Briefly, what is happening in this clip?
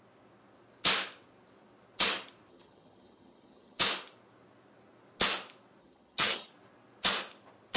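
Umarex Legends M712 CO2 blowback BB pistol firing single shots in semi-auto, each a sharp pop. About twenty shots at an uneven pace.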